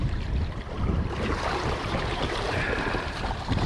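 Wind buffeting the microphone over shallow sea water washing and splashing around a wading angler's legs, the splashing getting stronger about a second in.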